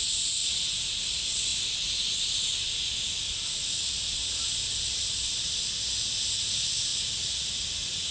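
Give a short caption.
Aerosol spray paint cans hissing in a steady, continuous spray.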